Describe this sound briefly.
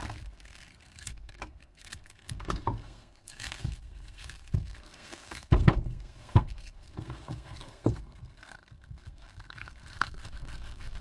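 Kitchen knives cutting and peeling white turnips on wooden cutting boards.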